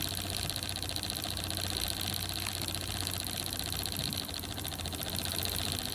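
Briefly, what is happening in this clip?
Prototype Marten & Howes twin-cylinder vertical model steam engine running steadily under steam on test.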